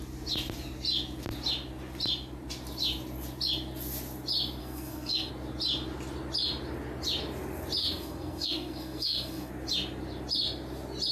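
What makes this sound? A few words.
bird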